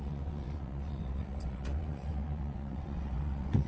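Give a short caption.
Steady low rumble with a handful of light clicks and taps scattered through it.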